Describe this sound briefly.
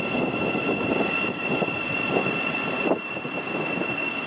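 Thameslink Class 700 electric multiple unit running with a steady high whine over a broad rumble of wheels and equipment.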